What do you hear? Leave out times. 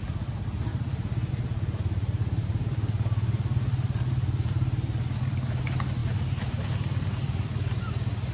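A small engine running steadily at a low, even pitch with a fast flutter, over a light hiss.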